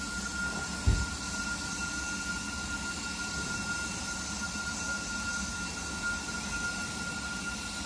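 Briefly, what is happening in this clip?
BR Standard Class 9F 2-10-0 steam locomotive standing in steam, hissing steadily with a thin steady tone running through the hiss.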